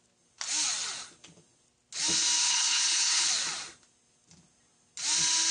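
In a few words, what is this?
electric screwdriver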